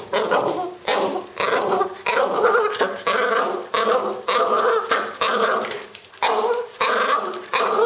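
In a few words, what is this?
dog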